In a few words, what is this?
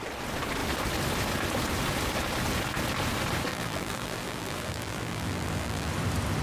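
rain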